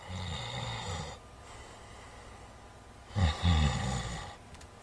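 Snoring for a sleeping crocodile: two long snores about three seconds apart, the second louder.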